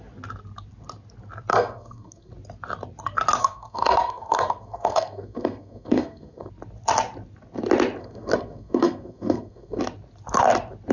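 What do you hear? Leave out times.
Close-up biting and chewing of a chunk of chalk coated in Ural clay paste.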